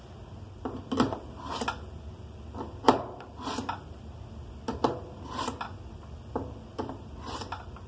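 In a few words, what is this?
knife sharpening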